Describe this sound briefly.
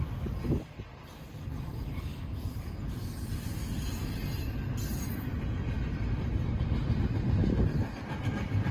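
Double-stack intermodal well cars rolling past.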